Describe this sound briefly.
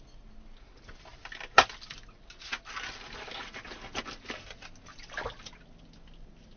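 Water dripping and splashing as hands and tools work in the wet muck of a waterlogged privy pit.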